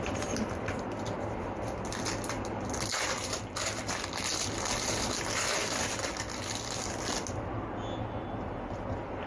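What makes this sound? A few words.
plastic wrap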